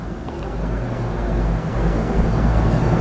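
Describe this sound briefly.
Low, steady, engine-like rumble that grows gradually louder.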